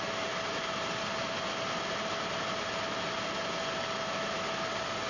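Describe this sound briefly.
Helicopter cabin noise during flight: the steady rush of the engine and rotor with a steady whine over it.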